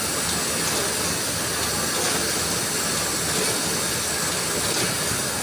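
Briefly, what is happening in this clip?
Steady loud running noise of industrial paper-bag making machines in a factory hall: an even hiss and hum with frequent faint clicks.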